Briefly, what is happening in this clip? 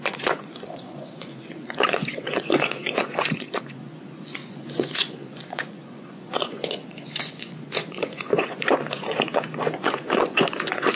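Close-miked eating sounds: crisp bites and crunchy chewing of crunchy food, coming in runs of sharp crackles with short pauses between.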